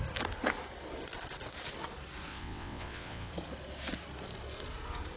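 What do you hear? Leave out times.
Light clicks and rattles from a feather wand cat toy being swished about.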